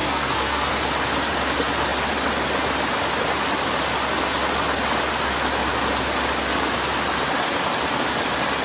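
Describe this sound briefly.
Waterfall: a steady rush of falling water.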